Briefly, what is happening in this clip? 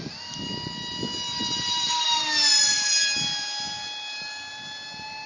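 Electric RC plane's 2205 2300 kV brushless motor and three-blade 5-inch propeller whining in flight.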